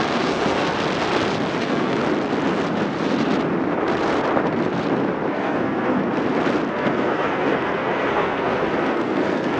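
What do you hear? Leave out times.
Wind noise buffeting the microphone of a moving motorcycle, over the Yamaha XTZ750 Super Ténéré's parallel-twin engine.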